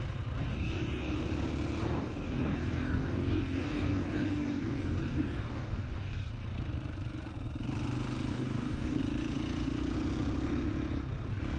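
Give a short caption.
Dirt bike engine running on a trail ride.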